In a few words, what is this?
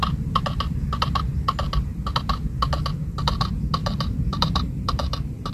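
horse hooves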